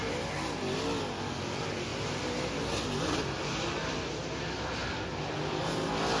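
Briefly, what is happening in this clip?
Dirt-track race car engines running and revving as cars circle the oval, the sound swelling and fading as they pass the grandstand.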